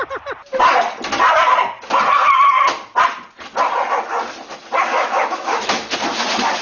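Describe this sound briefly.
A small dog barking repeatedly in short yaps, mixed with whimpering yips.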